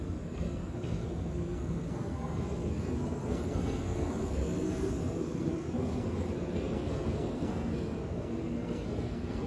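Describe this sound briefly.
A JR West 117-series electric multiple unit pulling out of the platform, its motors and wheels giving a steady loud rumble with a held low whine as it gathers speed past the microphone.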